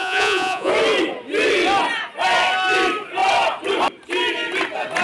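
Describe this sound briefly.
A group of firefighters shouting a rhythmic cheer in unison, a loud string of shouted syllables following one another without pause.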